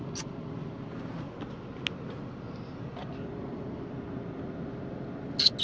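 Car engine running, heard from inside the cabin as a steady low hum. A few short sharp clicks cut through it, the loudest pair near the end.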